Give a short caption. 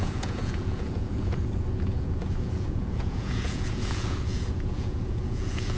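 Vehicle engine idling: a steady low rumble with a faint steady hum.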